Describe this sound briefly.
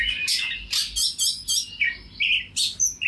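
Oriental magpie-robin singing loudly and without pause, a fast stream of varied whistles and short chattering notes.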